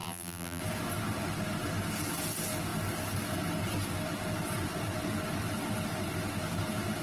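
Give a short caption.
Metal spatula tossing noodles in a wok: a few sharp clinks against the pan with stretches of sizzling, over a steady low hum.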